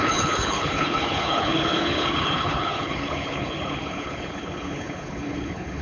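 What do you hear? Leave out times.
Siemens Desiro class 460 electric multiple unit passing close by, a steady electric hum and the rush of its wheels on the rails.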